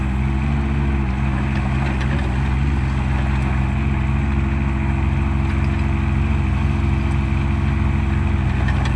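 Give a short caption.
Small 14 hp diesel engine of a Stag SE12 Plus mini excavator running steadily while its hydraulics work the arm and bucket.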